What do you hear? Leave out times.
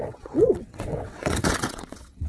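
Cardboard box being opened by hand.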